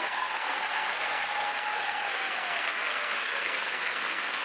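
Studio audience applauding, with a long drawn-out call over the clapping that fades after about three and a half seconds.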